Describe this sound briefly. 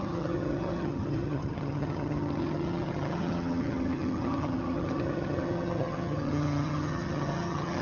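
Small scooter engine running under way, heard up close.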